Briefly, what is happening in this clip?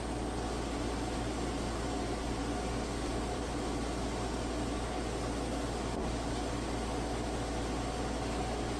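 Steady hum of a small electric motor running without a break, with a few light clicks.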